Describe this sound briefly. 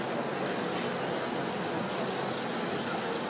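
Steady rain-like rushing and spattering of water draining off the RNLI Tamar-class lifeboat's hull onto the slipway.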